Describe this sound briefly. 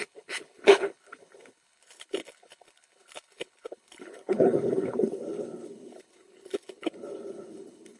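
Muffled underwater handling noise: irregular gurgling bursts and scrapes, broken by several sharp clicks and knocks, as speared fish and a squid are handled on a spear shaft.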